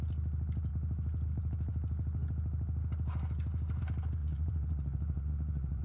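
Car engine idling, heard from inside the cabin as a steady low hum. Faint crinkling of burger wrappers and eating sounds come through about two and a half to three and a half seconds in.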